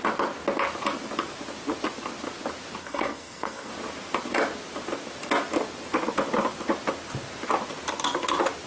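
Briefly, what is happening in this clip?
Hard plastic of a toy vacuum cleaner being handled: irregular clicks, taps and knocks as it is turned over and the screw on its battery cover is undone with a small screwdriver and the cover taken off.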